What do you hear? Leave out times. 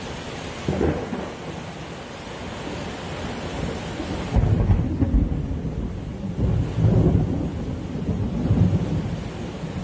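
Heavy rain falling steadily with thunder.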